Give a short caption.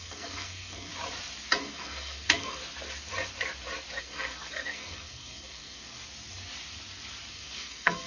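Impossible plant-based ground meat and onions sizzling in a cast-iron skillet, stirred with a wooden spatula that scrapes and taps against the pan now and then.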